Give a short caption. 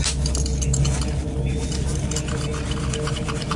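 Scrubbing and rubbing strokes while cleaning green corrosion off an old Keuffel & Esser compass.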